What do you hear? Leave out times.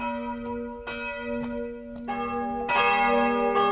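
Church bells cast by Karl Czudnochowsky in 1950, tuned g'–b'–c'', ringing a full peal of steady, overlapping strokes.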